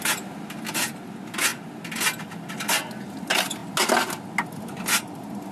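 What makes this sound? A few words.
metal clinks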